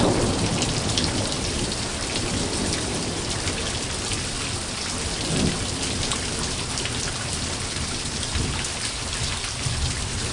Soundscapes > Nature
Rain & Thunder on Back Porch - Edited
EDITED: Increased stereo width of original recording.
backporch, field-recording, nature, rain, storm, thunder, thunderstorm, weather